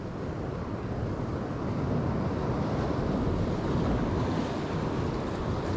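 Ocean surf washing up the beach, a steady rush that swells to a peak about halfway through, with wind buffeting the microphone.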